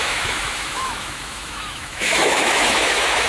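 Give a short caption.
Small ocean waves breaking and washing up onto a sandy beach.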